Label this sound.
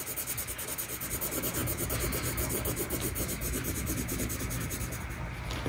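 pencil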